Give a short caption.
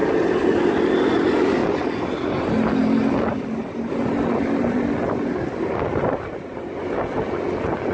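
Small motorcycle engine running as the bike rides along, its note rising and falling with the throttle, heard from the pillion with wind rushing over the microphone.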